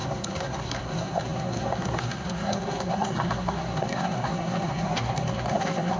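Single-serve coffee maker brewing: a steady machine hum with hot coffee streaming and spattering into a ceramic mug as it fills.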